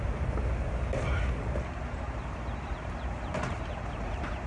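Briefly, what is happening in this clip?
Kicks landing on a freestanding rubber torso striking dummy.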